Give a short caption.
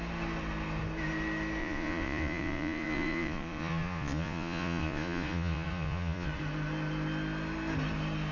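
Porsche 997.1 GT3 Cup race car's flat-six engine under race load, heard from inside the cockpit. Its pitch climbs through each gear and drops sharply at gear changes several times, with braking and downshifts into corners.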